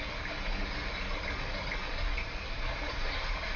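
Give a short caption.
HoMedics sound machine playing a babbling-brook recording: a steady rushing water noise, with a low rumble underneath.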